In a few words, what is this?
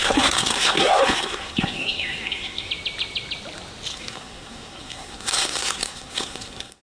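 fish splashing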